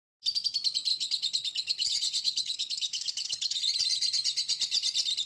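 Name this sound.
lovebird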